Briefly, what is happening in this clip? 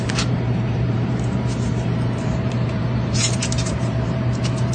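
Pomeranian puppies' and their mother's claws clicking and scratching on a hard floor as they wrestle, in scattered clusters of short, sharp ticks, over a steady low hum.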